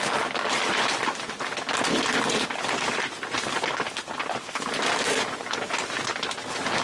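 Thin plastic NBC poncho crinkling and rustling as the arms move around the head while a rubber gas mask's head harness is pulled tight, swelling louder every two to three seconds.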